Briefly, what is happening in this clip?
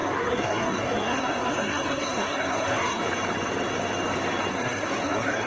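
Helicopter hovering overhead with an underslung load of rockfall netting, its rotor and engine noise loud and steady throughout.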